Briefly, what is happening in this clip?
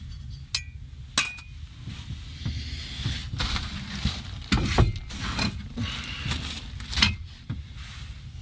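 Camp cookware being handled: two sharp clinks.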